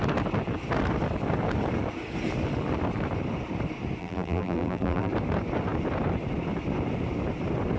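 Steady wind noise buffeting the microphone over the running rumble of a moving train.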